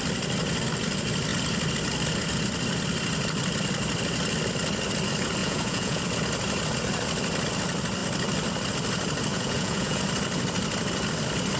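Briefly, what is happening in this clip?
The B-25 Mitchell's two Wright R-2600 radial engines idling steadily, propellers turning at low power on the ground.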